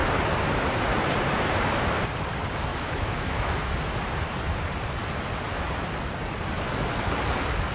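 Sea surf and wind on an open beach: a steady rushing hiss of breaking waves over a low rumble of wind on the microphone. The hiss eases a little about one and a half seconds in.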